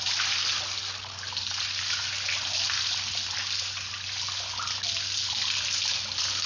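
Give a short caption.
Water dripping and trickling without a break, swelling and easing in level.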